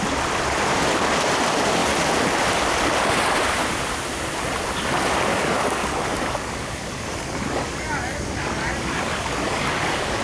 鹽寮漁港, Shoufeng Township - Small fishing port
Small fishing port, Very hot weather, Sound of the waves
Zoom H2n MS+ XY